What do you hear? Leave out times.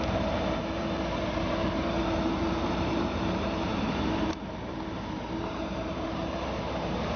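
Claas Jaguar 970 forage harvester with its MAN V8 engine under load, chopping maize.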